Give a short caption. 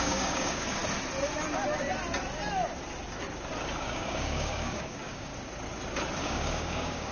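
Tractor diesel engine running steadily under load as it pulls a stalled road roller on a chain to tow-start it, with men shouting over it.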